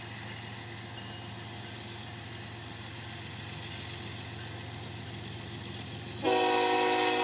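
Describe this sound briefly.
Canadian Pacific GE ES44AC diesel locomotive approaching with its engine running, growing louder as it nears.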